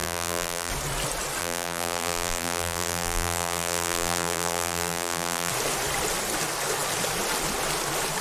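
Shallow creek spilling over a low rock ledge in a small cascade: a steady rush of running water.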